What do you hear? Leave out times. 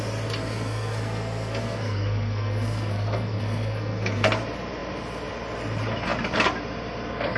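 Case 770EX backhoe loader's diesel engine running steadily under load as the backhoe digs and swings soil into a tipper truck.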